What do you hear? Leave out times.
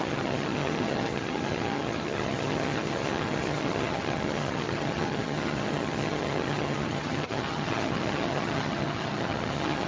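Loud, steady din of sugar mill machinery, an even roar from the conveyor carrying crushed cane fibre (bagasse), with a faint whine that comes and goes.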